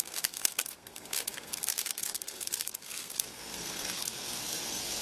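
Clear cellophane sticker bag crinkling and crackling as it is handled and opened, for about three and a half seconds. Then a steady hiss comes in and slowly grows louder.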